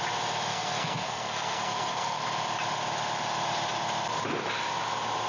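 A sharp crack about three-quarters of the way in, as the brick block supporting a tracked Polaris Ranger gives way, over a steady mechanical hum with a couple of light knocks near the start.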